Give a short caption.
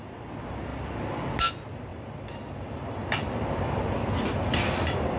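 Blacksmith's hammer striking on an anvil.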